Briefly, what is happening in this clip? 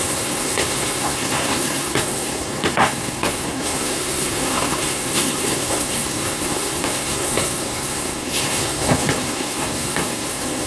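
Metal spoon stirring potato salad in a large mixing bowl: scattered clicks and scrapes against the bowl over a steady hiss.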